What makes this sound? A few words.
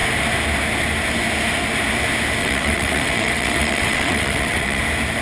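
ATV engine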